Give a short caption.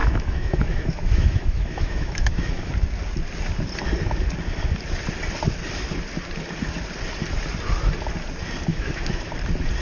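Mountain bike clattering and rattling over a rocky trail, with frequent knocks as the wheels and frame hit stones. Wind buffets the microphone as a steady low rumble.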